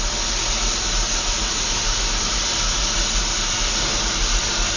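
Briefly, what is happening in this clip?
Walt Disney World Railroad steam locomotive standing still, letting off a steady, even hiss of escaping steam.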